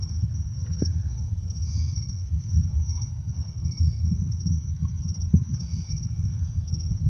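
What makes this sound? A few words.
rocket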